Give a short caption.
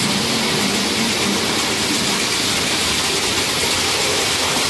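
Model trains running around the track: a steady mechanical hum that swells and fades slightly, over a constant hiss.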